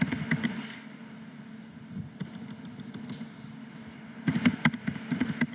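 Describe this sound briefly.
Typing on a computer keyboard in short bursts of keystrokes.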